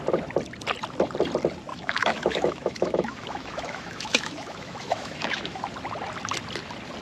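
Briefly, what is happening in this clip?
Kayak paddle strokes in lake water.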